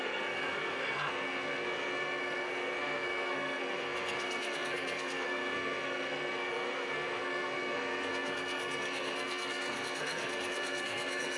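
Metal lathe spinning up with a rising gear whine, then running steadily below full speed with a whine of several steady tones as it turns a steel ring in the chuck. The sound cuts off suddenly near the end.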